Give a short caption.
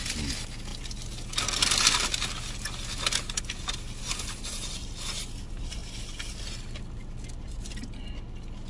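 A person chewing a mouthful of burger with a crispy fried mozzarella patty, with small rustles of a foil wrapper and paper napkin, over a steady low hum inside a car.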